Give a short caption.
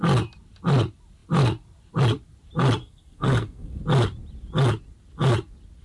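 White male lion roaring.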